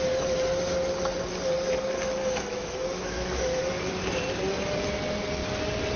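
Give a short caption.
Radio-controlled truck's electric drive motor and gearbox whining steadily as it drives.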